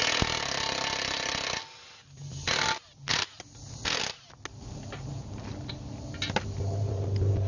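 Cordless impact wrench hammering loose the five spindle nuts on a Dana 60 kingpin front axle: one long run of about two seconds, then three short bursts.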